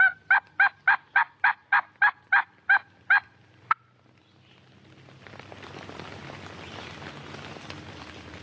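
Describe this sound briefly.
Hunter's turkey mouth call (diaphragm) blown as a hen-turkey yelp series: a couple of lead-in notes.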